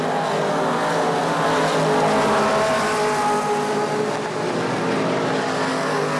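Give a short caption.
A pack of late model stock cars racing past, their V8 engines running hard together, several engine notes overlapping and rising and falling in pitch as the cars go by.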